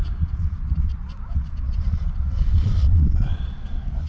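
Wind buffeting the microphone: a low, irregular rumble that swells about three seconds in, with faint scattered clicks.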